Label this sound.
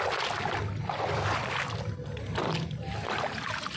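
water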